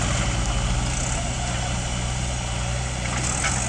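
Diesel engines running steadily with a low, pulsing throb: a JCB 3DX backhoe loader working its backhoe arm and a Mahindra 595 DI tractor close by.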